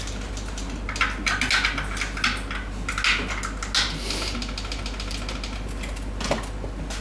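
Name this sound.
clicks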